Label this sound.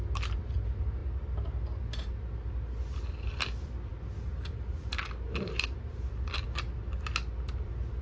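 screwdriver sockets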